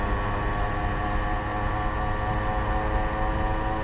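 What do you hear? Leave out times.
Suzuki Max 100's single-cylinder two-stroke engine running at a steady speed on the move, with wind rumbling on the microphone.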